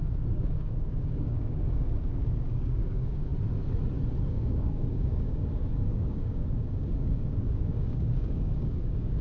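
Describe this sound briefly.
Car driving along: a steady, loud rumble of road and wind noise heard from inside the car.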